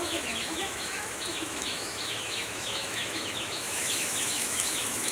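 Breaded egg-potato chops sizzling in hot oil in a frying pan, the sizzle growing louder about four seconds in as another chop goes into the oil. A rapid, evenly repeated chirping, about three or four a second, runs underneath.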